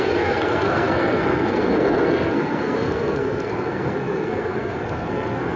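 Learjet 45XR's twin Honeywell TFE731 turbofans at takeoff power as the jet climbs away: a steady rushing jet noise that swells about one and a half seconds in and then slowly eases off.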